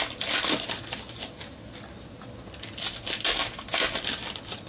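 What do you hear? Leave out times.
2019-20 Panini NBA Hoops basketball card pack wrappers crinkling and tearing open as packs are opened, with cards handled between the hands.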